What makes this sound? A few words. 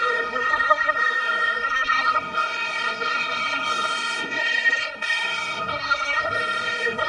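siren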